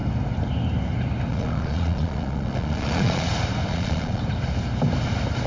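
Steady low ambient rumble, with a brief swell of hiss about two and a half seconds in and two short knocks near the end.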